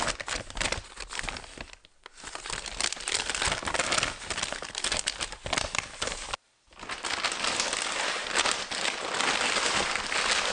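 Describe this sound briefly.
Hands rummaging through a bag full of plastic and foil face-mask sachets and skincare packets: a loud, continuous crinkling and rustling of the wrappers.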